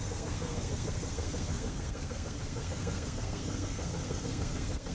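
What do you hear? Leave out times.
Tractor engine running steadily while grain pours from a tipped trailer into an intake hopper, giving a continuous even rush of machine noise.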